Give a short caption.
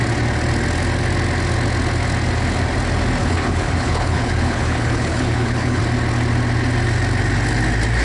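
Diesel engines of truck-mounted mobile cranes running under load as they hoist a heavy shipping container. The engines are steady.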